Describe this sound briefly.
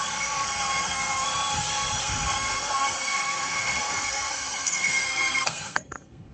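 Makita XBP05 18-volt brushless cordless band saw cutting through a pipe: a steady motor run with a whining ring from the blade.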